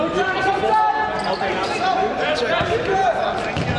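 Futsal being played in a sports hall: shoes squeaking on the court floor, sharp knocks of the ball being kicked, and players calling out, all echoing in the hall.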